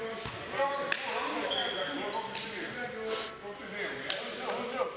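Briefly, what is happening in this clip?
Basketball bouncing on a hardwood gym floor, with players calling out indistinctly, echoing in a large hall.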